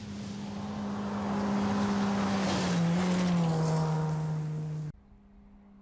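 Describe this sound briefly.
Rally car's engine running hard at steady high revs on a gravel stage, growing louder as it approaches, with a short dip in pitch at its loudest.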